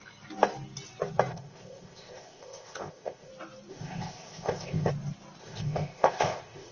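Silicone spatula tapping and scraping against a non-stick wok while battered chicken pieces are tossed: faint, irregular clicks and taps, a few a second at most.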